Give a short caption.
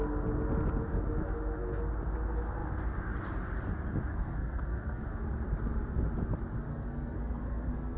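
A motor vehicle's engine running steadily, with a deep continuous rumble and a faint drifting engine hum.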